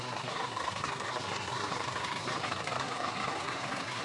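Scania truck's engine idling steadily: an even low rumble with a higher whine over it that fades about halfway through.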